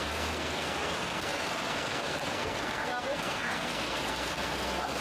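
Busy roadside ambience: a steady wash of traffic and crowd noise with a low rumble from vehicles, and scattered voices calling out, mostly in the second half.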